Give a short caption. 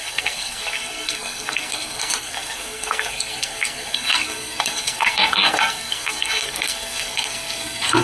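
Eggs frying in oil in a nonstick pan with a faint steady sizzle.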